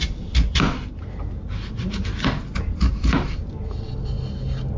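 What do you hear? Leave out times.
Chef's knife cutting and paring daikon radish on a plastic cutting board.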